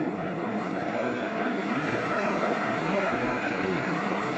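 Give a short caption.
A tram pulling into an underground station: a loud, steady rolling rumble that slowly fades as it slows.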